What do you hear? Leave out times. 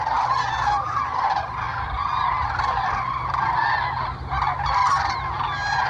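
A large flock of common cranes calling, many loud trumpeting calls overlapping without a break.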